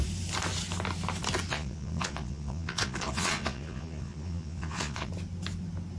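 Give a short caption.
Plastic food packaging, a stand-up pouch of pancake mix, crinkling and crackling as it is handled and turned over: in bursts.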